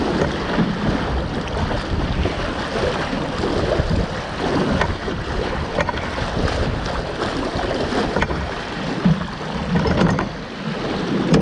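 Water rushing and splashing along the hull of an F16 Viper catamaran under sail, with wind buffeting the microphone. A few sharp clicks, the loudest near the end.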